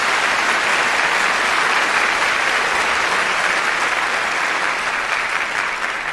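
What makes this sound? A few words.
crowd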